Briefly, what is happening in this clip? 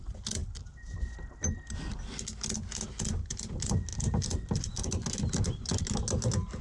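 Ratchet tie-down strap being cranked tight on a car roof rack.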